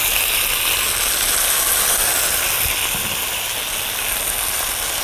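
Beef fillets and potatoes sizzling in flavoured butter in a frying pan: a steady sizzle.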